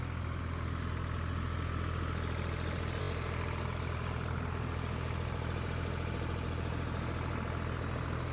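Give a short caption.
Mobile seed cleaner running under load while cleaning hemp seed, with its screens, suction fans and auger all going. The sound is a loud, steady mechanical drone with a strong deep hum.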